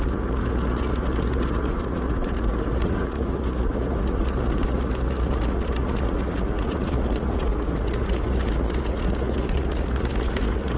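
Hero Xpulse 200 single-cylinder motorcycle engine running at a steady speed under way, with a heavy low rumble of wind on the microphone.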